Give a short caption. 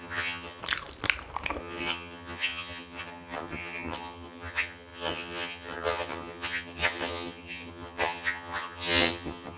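Close-miked eating of fried chicken wings: biting and chewing, with a dense, irregular run of crunches and wet mouth clicks.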